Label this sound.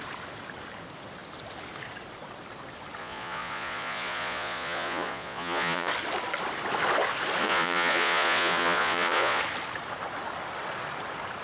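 waves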